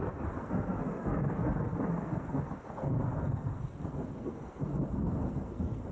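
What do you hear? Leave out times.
Thunder.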